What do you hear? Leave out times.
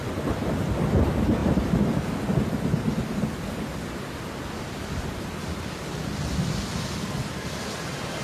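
Thunderstorm: steady rain with rolling thunder.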